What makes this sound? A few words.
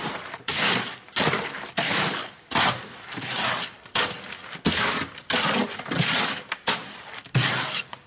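concrete mixing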